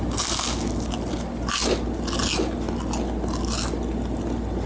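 Biting into and chewing a slice of toast: four short, faint crunches, the loudest about half a second in and just under two seconds in.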